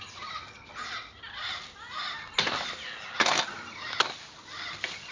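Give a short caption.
A long-handled rake scraping and dragging pulled weeds over dirt.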